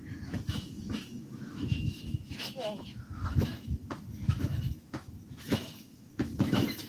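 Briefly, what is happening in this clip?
Repeated bouncing on a backyard trampoline heard from a short distance.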